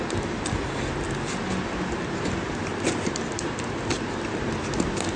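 Hands handling a taped cardboard parcel, giving a few light clicks and scrapes over a steady background hiss.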